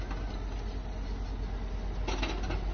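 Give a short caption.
JCB crawler excavator's diesel engine running steadily.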